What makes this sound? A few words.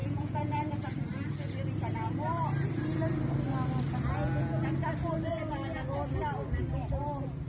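car engine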